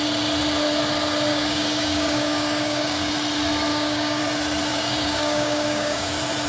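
CNC router spindle carving a relief pattern into a wooden panel: a steady whine with a constant hiss of cutting. A second, higher tone comes and goes several times.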